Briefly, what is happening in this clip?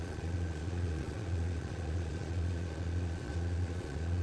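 Steady low hum of the standing train's GEK-class diesel-electric locomotive idling, with a faint steady whine above it.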